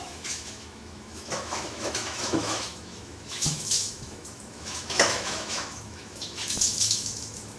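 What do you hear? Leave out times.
Irregular clinks, knocks and short splashy hisses as a small plastic bottle of cleaner and a hand work against a ceramic toilet bowl and floor tiles.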